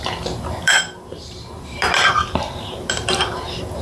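Metal spoon clinking against a ceramic soup bowl: several separate clinks, the sharpest about a second in, with a brief ring.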